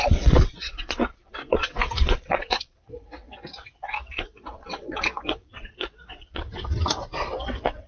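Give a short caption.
Close-miked eating.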